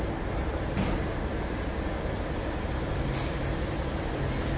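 Locomotive running at a station: a steady low rumble with a faint steady hum, and two short hisses, about half a second in and again near three and a half seconds in.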